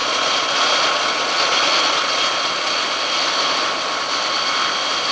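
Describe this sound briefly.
Light turbine helicopter running on the ground: a steady turbine whine over loud rotor and engine noise.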